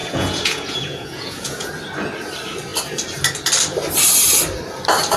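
An aerosol spray-paint can giving one short hiss of about half a second near the end, then a second brief burst. Faint clicks and paper rustling come before it.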